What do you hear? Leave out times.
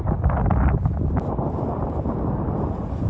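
Wind buffeting the microphone in strong gusts.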